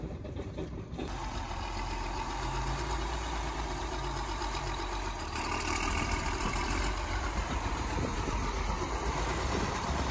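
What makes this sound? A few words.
tractor engine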